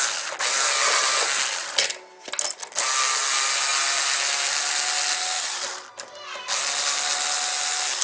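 Electric screwdriver running in three long bursts as it backs a deck bolt out of the scooter's deck plate, the nut held from below with locking pliers.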